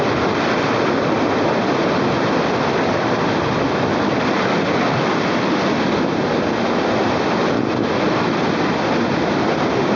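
Whitewater rapids: a steady, loud roar of river water churning over and around boulders, heard up close from a raft.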